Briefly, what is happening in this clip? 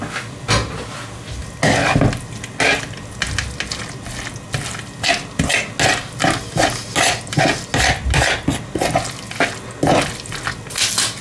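A spoon stirring and scraping through a chopped broccoli and cheese mixture in a plastic bowl: irregular runs of quick clicks and taps.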